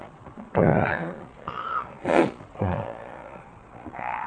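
Close-up mouth sounds of eating: biting and chewing soft food, with breathing through the nose. A short, loud nasal breath comes about halfway through.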